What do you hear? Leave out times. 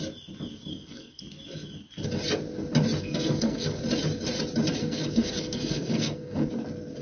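Wire whisk stirring milk in a stainless steel saucepan, its wires scraping and clicking irregularly against the pan. The milk is stirred as it heats with pandan leaves, to keep it smooth and stop it splitting.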